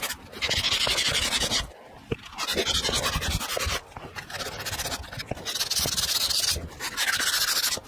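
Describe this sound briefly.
Hands rubbing and brushing over a freshly sanded fiberglass surface, in irregular stretches with short pauses.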